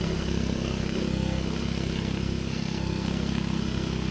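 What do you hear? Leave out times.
1949 Bready walk-behind tractor's small engine running steadily as it pulls a disc harrow through soil.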